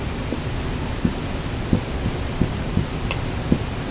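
Dry-erase marker writing on a whiteboard: faint, irregular taps and light squeaks as letters are written out.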